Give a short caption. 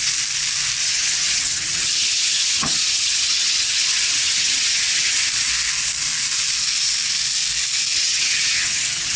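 Chopped mustard greens sizzling in oil in a nonstick wok while being stirred with a spatula, the last of their water frying off.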